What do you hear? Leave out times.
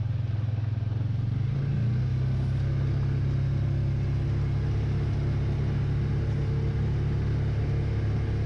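Side-by-side UTV engine running steadily as it drives along a snowy track.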